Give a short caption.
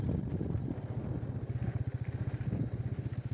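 Motorcycle engine running steadily while riding, heard from on the bike, with a fast even beat of the firing.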